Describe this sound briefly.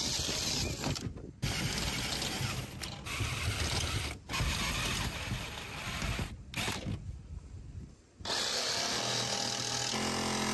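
Painter's tape torn off the roll in a quick series of short rips.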